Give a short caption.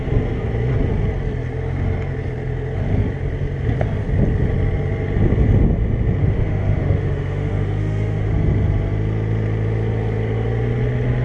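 Motorcycle engine running under the rider, its pitch rising and falling several times as the bike speeds up and slows.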